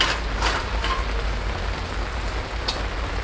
binaural recording, rain, construction, people